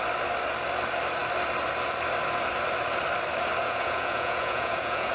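Film projector running with a steady mechanical whir.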